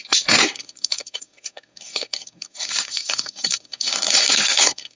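Foil wrapper of a 2015 Certified football card pack being torn open and crinkled by hand, with a sharp click just after the start and a longer run of crinkling near the end.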